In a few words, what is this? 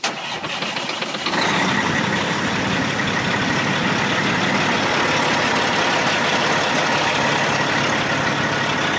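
truck engine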